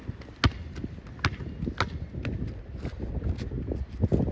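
A basketball bouncing in play: about six sharp bounces at uneven intervals, over low scuffling noise that grows near the end.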